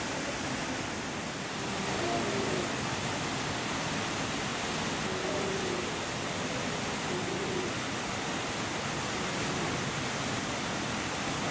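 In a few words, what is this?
river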